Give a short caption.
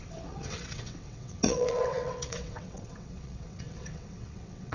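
Metal fork clinking and scraping against a plate while eating, with a few sharp clinks.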